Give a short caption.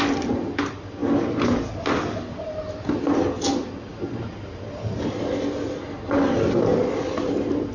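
Dried chickpeas poured from a plastic bag into an empty Pringles tube.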